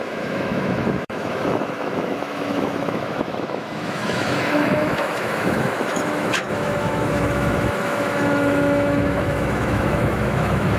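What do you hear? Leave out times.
Diesel engines of a dump truck and a Caterpillar tracked excavator at work loading soil.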